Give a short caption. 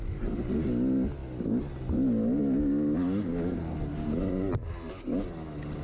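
Yamaha YZ250 two-stroke dirt bike engine, heard close from the bike itself, revving hard and rising and falling in pitch again and again as the throttle is worked through a twisty trail.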